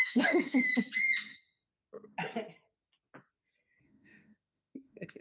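A parrot's loud, shrill whistling call, held at one pitch for about a second and a half, followed by a few short, faint squeaks and chirps.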